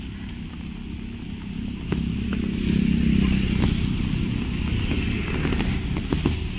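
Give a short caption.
Road traffic: motor vehicles running close by.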